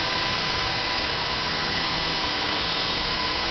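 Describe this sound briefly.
Steady background hiss with a faint, unchanging high tone running through it, and nothing else: the noise of the recording itself.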